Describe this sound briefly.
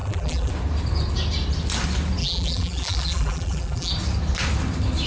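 Small birds chirping over a steady low rumble, with scattered sharp clicks.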